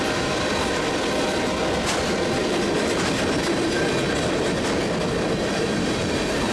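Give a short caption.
A freight train of empty flat cars rolls past at speed, with a steady rolling noise of wheels on rail.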